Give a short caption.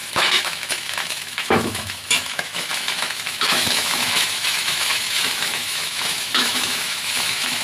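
Metal spatula stirring and scraping rice and scrambled egg around a hot wok, with irregular clinks and scrapes of metal on the pan over a steady sizzle of frying.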